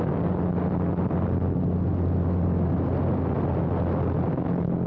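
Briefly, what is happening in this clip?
Single-engine biplane's engine and propeller droning steadily under a heavy rush of wind over the outside-mounted camera.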